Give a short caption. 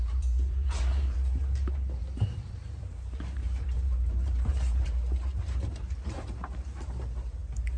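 A steady low rumble.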